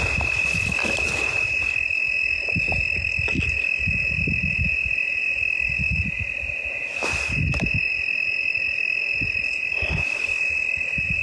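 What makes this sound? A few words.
footsteps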